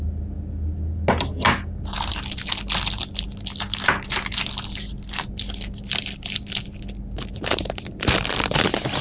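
Clear plastic packaging bag crinkling in irregular bursts as it is handled, loudest near the end, with a couple of sharp knocks.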